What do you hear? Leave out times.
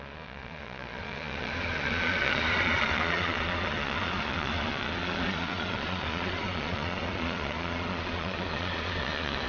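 A EuroCity passenger train of Intercity coaches approaches and passes at speed.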